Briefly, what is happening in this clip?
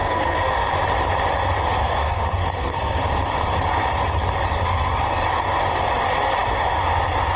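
Off-road race vehicle's engine running hard under load, heard from inside the caged cockpit, mixed with road noise from the dirt track. The sound is loud and steady throughout.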